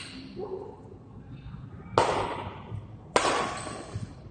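Badminton rally: rackets striking the shuttlecock in sharp smacks, each trailing off in the hall's echo. A faint hit comes right at the start, then after a pause three louder hits about a second apart.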